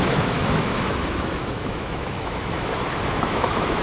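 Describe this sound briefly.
Steady rain with gusting wind.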